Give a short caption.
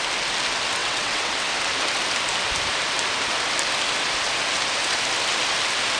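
Very heavy, monsoon-like downpour: a steady, even hiss of rain, with a few faint sharp drop ticks.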